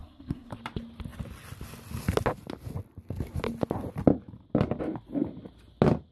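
Handling noise: irregular knocks and taps with a stretch of rustling, as the nightlight and its packaging are moved about on a wooden floor. The sharpest knocks fall in the latter half.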